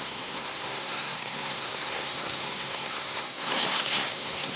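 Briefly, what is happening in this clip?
Hamburger patties and hot dogs sizzling on a barbecue grill over open flames, with a few short scrapes and clinks of a metal spatula and tongs on the grate.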